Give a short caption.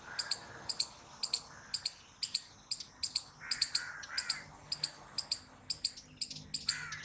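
Palm squirrel chirping.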